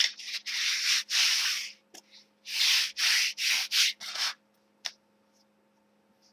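Homemade sanding block wrapped in an abrasive sanding belt, rubbed by hand in rasping strokes: two longer strokes, then a quicker run of about five. A single short click follows near the end.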